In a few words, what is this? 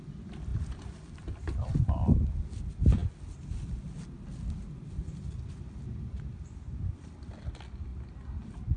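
wind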